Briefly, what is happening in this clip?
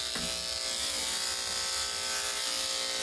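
Corded electric dog clippers fitted with a 3/4 blade running steadily as they clip a Shih-Tzu's body coat.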